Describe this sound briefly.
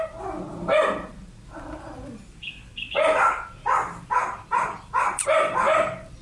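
A puppy yelping and barking in quick runs of short calls.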